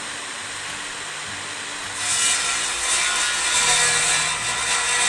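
Wood being worked with a tool for the kitchen shelves: a steady scratchy hiss of cutting or abrading timber that gets louder about two seconds in.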